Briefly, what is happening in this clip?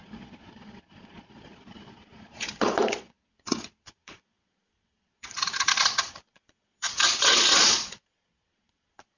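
Packaging and a small plastic gadget being handled: several short bursts of rustling and crinkling.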